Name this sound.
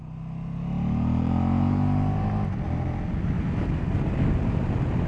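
motorcycle engine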